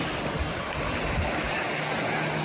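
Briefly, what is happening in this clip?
Wind and gentle surf on a beach, a steady hiss.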